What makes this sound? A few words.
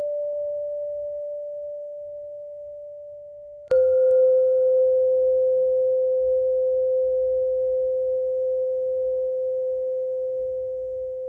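chime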